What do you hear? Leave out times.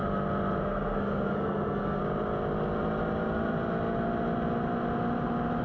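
Motorcycle engine running steadily at cruising speed over a constant rush of wind and road noise.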